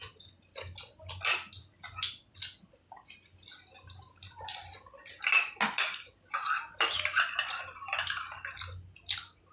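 Metal spoon clinking and scraping against ceramic bowls while eating, a scatter of short sharp clicks with a denser scraping stretch about six and a half seconds in.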